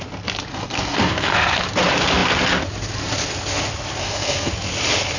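Plastic bags and bunches of leafy greens rustling and crinkling as produce is handled and moved about on a counter. The loudest stretches come about one and two seconds in.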